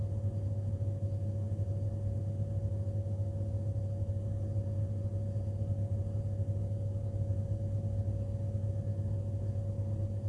Empty Computer Room Ambience
Some ambience I recorded of a computer I frequently used at Teesside University, recorded with my Samsung Galaxy S21 phone and edited to loop with Audacity 2.4.2.